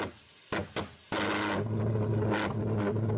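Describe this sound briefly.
Large homemade straight-tube valveless pulse jet engine, fed gasoline by an electric fuel pump, firing up. It pops and bangs irregularly as it lights.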